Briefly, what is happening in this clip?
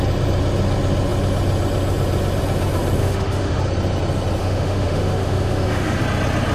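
Caterpillar backhoe loader's diesel engine running steadily, heard from the operator's cab while the boom, arm and bucket are worked.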